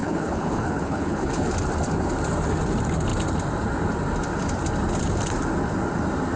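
Steady rumble of road and engine noise inside a moving police patrol car.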